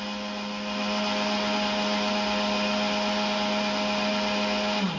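Electric mixer grinder running on shredded coconut to make coconut milk: a steady motor whine that gets louder about a second in, then is switched off near the end, its pitch falling away as the motor spins down.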